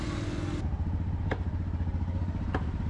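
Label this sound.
cleaver chopping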